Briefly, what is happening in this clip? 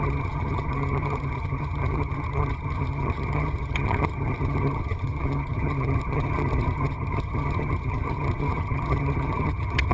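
Wind rushing over a handlebar-mounted camera's microphone as a road bicycle rides along at speed: a steady low rumble, with a couple of faint clicks.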